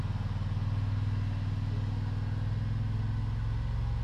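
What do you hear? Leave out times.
ATV engine running under load while plowing snow with a front blade, its pitch rising and falling as the throttle changes.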